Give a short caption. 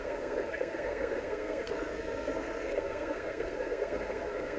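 Steady underwater ambient noise picked up by a GoPro in its waterproof housing: an even, muffled hiss with faint steady tones running through it.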